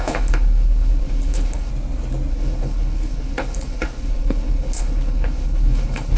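Small sharp clicks of the steel tips of small jewellery pliers on a bead's metal wire loop and a stone bead while the loop is bent back into shape, coming in short clusters several times.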